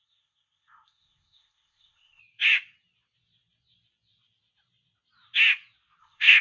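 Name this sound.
bird call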